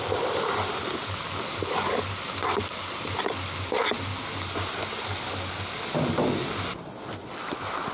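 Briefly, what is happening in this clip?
Cubed potatoes and mushrooms sizzling in hot oil in a cast-iron skillet.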